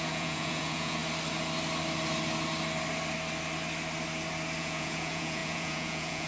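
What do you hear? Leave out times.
Electric-motor-driven cyclone atta chakki (flour mill) running steadily while grinding grain into flour: a constant machine hum under an even rushing noise as the flour is blown out through the outlet pipe.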